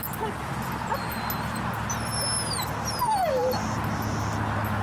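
Small dog whining in a few short, high gliding whines, the loudest a falling whine about three seconds in.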